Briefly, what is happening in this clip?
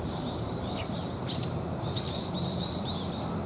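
Small birds chirping and calling again and again in the trees, short high notes that come in quick runs, over a steady low background rumble.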